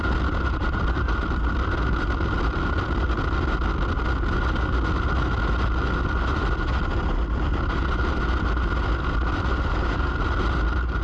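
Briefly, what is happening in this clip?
Steady, unchanging drone of a vehicle cruising on the road: engine and road noise running evenly.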